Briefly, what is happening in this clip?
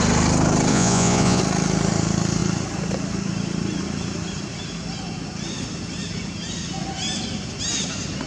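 A motor vehicle passing.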